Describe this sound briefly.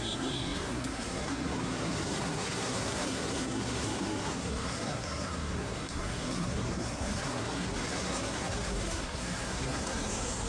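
Steady rushing outdoor noise of wind and surf.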